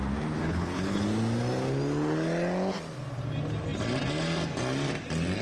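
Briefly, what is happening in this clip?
Rally and sports car engines revving and accelerating past one after another, the note climbing and dropping back with each gear change. There are several such runs.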